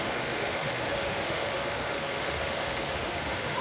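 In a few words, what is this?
model train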